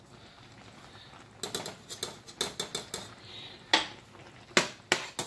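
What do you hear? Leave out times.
A metal spoon clinking and scraping against a stainless steel pot while stirring and lifting cooked elbow macaroni. The knocks are irregular.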